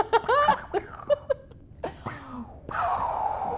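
Women laughing in short bursts and giggles, ending in a breathy hiss.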